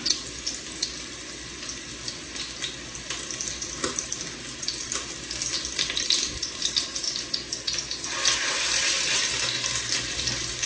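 Meatballs frying in hot Crisco shortening in a cast iron Dutch oven: a steady sizzle with scattered small pops, swelling louder and denser about eight and a half seconds in.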